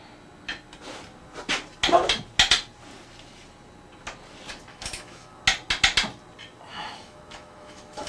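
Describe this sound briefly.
Box-end wrench clicking and clinking on the small case nuts and studs of a VW Type 1 engine case as the nuts are worked loose.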